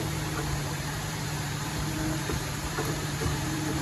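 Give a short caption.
Automatic tool changer of a Norte Verticent VS2 vertical machining centre cycling ISO 50 tool holders from its 40-position chain magazine.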